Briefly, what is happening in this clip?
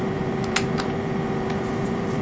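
Small screwdriver driving a tiny M.2 screw into an NVMe SSD's mount on a single-board computer: a handful of light, scattered clicks and taps of metal on metal and circuit board, over a steady background hum.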